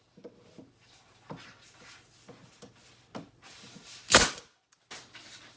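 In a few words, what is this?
nail gun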